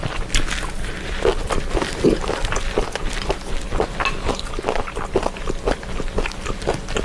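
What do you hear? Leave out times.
Close-miked eating of spicy chicken feet (buldakbal): many small irregular crunches as the cartilage and small bones are chewed, with wet mouth sounds.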